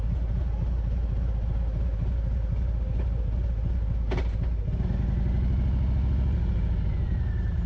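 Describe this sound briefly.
Harley-Davidson Road Glide's V-twin engine running at idle.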